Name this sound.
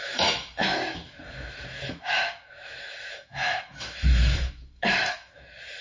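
breathing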